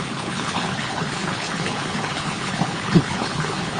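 Steady water-like rushing noise. From about four seconds in, a crackly rustle of dry leaves and grass joins it as hands push through the undergrowth.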